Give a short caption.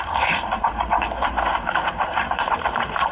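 A person chewing a mouthful of rice and curry, with wet mouth smacking heard as a dense run of small clicks and a few soft low thumps.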